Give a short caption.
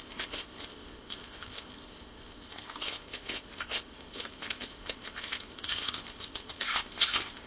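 Biting and chewing crispy cheese-powdered fried chicken.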